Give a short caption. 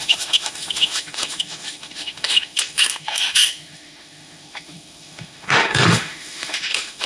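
Ratchet wrench with a 10mm socket clicking in quick bursts as the coil pack bolts are undone.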